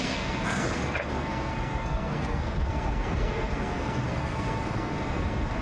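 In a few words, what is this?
workshop machinery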